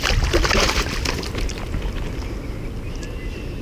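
A quick run of splashes and knocks for about a second and a half, loudest just under a second in, as a hooked flounder is brought up to the kayak; then a low steady rush of wind and water.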